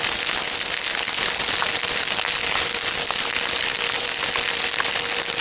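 Close handling noise of hands wrapping and pulling cordage around wooden poles for a lashing: rustling and crackling with scattered sharp clicks, and sleeves brushing near the microphone. A faint steady hum runs underneath.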